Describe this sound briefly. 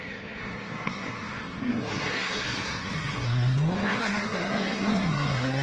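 Autocross race buggies racing around a dirt track, their engines revving up and dropping back over and over through gear changes and corners.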